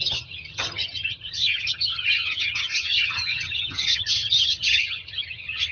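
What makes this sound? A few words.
lovebird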